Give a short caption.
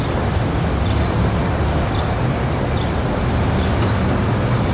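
City street traffic: a steady mix of car and bus engines running and passing, their pitch rising and falling now and then, with a few brief high squeaks and short knocks.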